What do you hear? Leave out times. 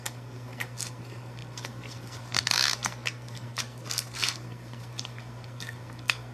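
Close-miked mouth sounds of eating bone-in chicken wings: chewing, biting and wet smacks.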